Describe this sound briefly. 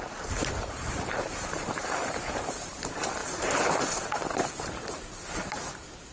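Footsteps forcing a way through dense dry grass and bare brush: stems and branches rustling and scraping against clothing, with frequent sharp snaps of twigs.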